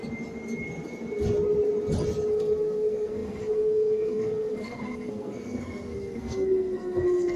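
Proterra Catalyst E2 battery-electric bus's UQM traction motor and two-speed drivetrain whining under way, heard inside the cabin over road noise and interior rattles. The whine holds fairly steady, then drops in pitch near the end.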